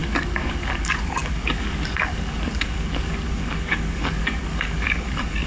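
Close-miked chewing of tteokbokki rice cakes in sauce: a run of small, wet mouth clicks and smacks, with a sharper click about four and a half seconds in and another near the end.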